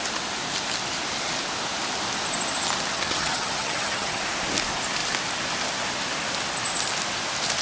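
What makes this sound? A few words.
river rapids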